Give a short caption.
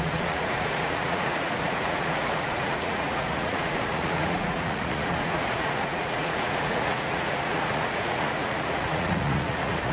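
Heavy rain pouring steadily onto the leaves of a pomegranate tree.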